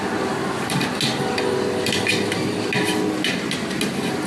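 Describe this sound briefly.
A kitten's claws and paws clicking and scratching on the inside of a wooden bowl as it scrambles around, faint irregular taps.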